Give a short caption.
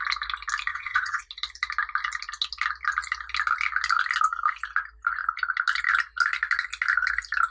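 Green tea poured in a thin stream from a glass pitcher into a tall glass cup, splashing steadily.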